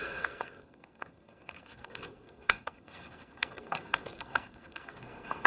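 Hard plastic parts of a Hasbro Vintage Collection Tatooine Skiff toy being handled and pressed into place: scattered light clicks and taps, the sharpest a little under two and a half seconds in and again near the end.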